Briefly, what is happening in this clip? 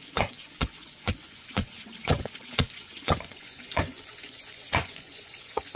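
A machete chopping thin wooden sticks against a wooden block to cut points on them.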